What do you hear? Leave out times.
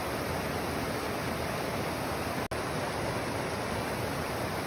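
Small mountain creek cascading steeply over rocks: a steady, unbroken rush of white water.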